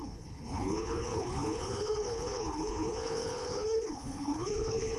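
Motor and propeller whine of a BuddyRC Magnet Stretch 3-inch racing quadcopter in flight, heard from a GoPro mounted on the quad. The pitch rises and falls with throttle, dropping sharply just after the start and again about four seconds in before climbing back.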